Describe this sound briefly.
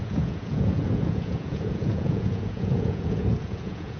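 Heavy rain falling steadily.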